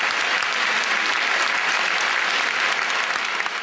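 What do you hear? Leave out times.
Audience applauding steadily, a dense patter of many hands.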